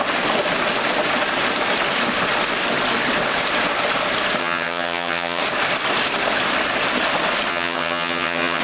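Hot oil in a Butterball XL electric turkey fryer bubbling and sizzling hard around a whole turkey just lowered into it: a steady, dense crackling hiss.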